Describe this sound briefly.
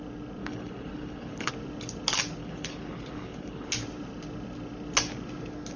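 A plastic mascara tube handled and worked open in the hands.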